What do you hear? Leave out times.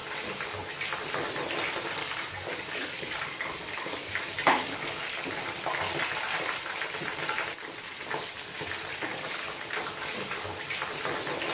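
Cornflour-coated chicken pieces deep-frying in hot oil: a steady, dense crackling sizzle.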